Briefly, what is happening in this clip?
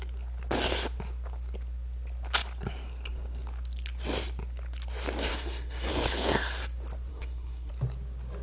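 Close-miked eating.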